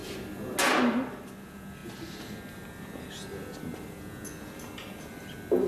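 A small glass bottle set down on a steel machine table: one sharp clunk about half a second in that fades within half a second, then a shorter, weaker knock near the end.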